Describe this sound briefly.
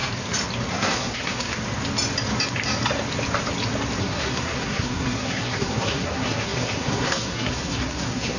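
Hot oil in a wok sizzling and crackling as deep-fried corn fritters drain above it in a wire strainer, over a steady low hum.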